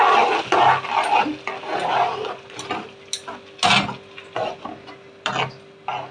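Steel spoon scraping spinach purée out of an aluminium vessel, then stirring it into thick gravy in a pan, with irregular clinks and knocks of metal on metal.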